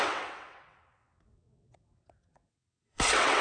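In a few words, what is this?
air pistol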